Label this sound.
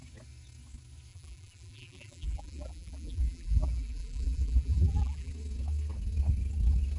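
wind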